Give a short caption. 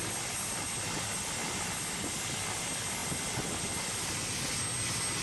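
MQ-8 Fire Scout unmanned helicopter's turboshaft engine and rotors running.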